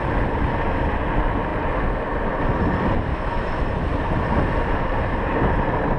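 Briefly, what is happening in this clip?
Steady wind rush on the microphone and tyre noise from an electric scooter riding at road speed, with no engine sound and a faint steady hum underneath.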